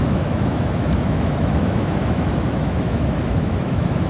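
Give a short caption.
Steady rush of heavy ocean surf mixed with wind buffeting the microphone.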